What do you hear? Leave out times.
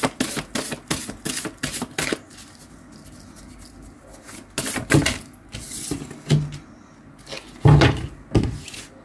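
A deck of tarot cards shuffled by hand.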